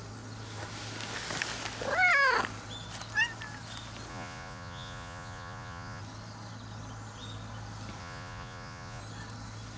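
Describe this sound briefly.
Cat meowing.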